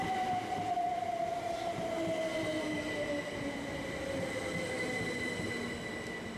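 Southern Class 377 Electrostar electric multiple unit running into the platform and slowing, its wheels rumbling on the rails under a traction-motor whine that falls steadily in pitch as it brakes.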